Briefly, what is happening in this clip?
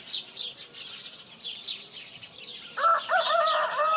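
Small birds chirping over and over.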